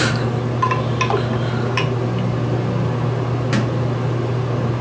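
Small makeup containers, among them a nail polish bottle, being handled and set down, giving a few light, separate clicks and taps against a glass countertop over a steady low hum.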